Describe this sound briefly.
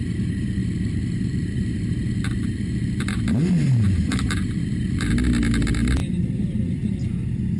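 Motorcycle engines idling.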